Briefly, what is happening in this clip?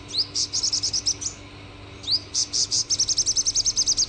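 Male purple sunbird singing: a fast run of high, thin chips and sweeping notes, broken by rapid buzzy trills.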